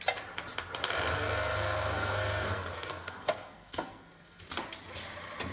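CNC bar-tacking sewing machine running a rapid burst of stitches through a thick floor cushion to tuft it. The burst starts about half a second in and lasts nearly two seconds, with sharp clicks from the sewing head before and after.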